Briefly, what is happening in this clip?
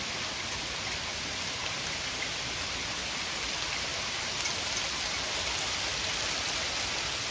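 Steady rain falling through trees and onto foliage, an even hiss that holds without a break.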